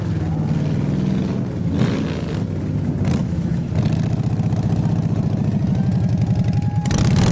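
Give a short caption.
Motorcycle engines running.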